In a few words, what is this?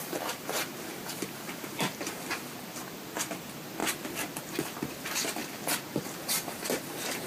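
puppy paws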